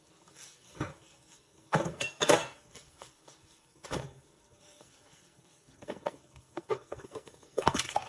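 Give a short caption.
Kitchen clatter: irregular knocks and clinks of utensils against pans and cookware, spaced out with quiet stretches between.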